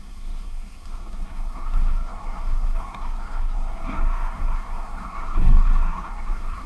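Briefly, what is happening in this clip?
Wind rumbling on the microphone and choppy water lapping against a small fishing boat's hull.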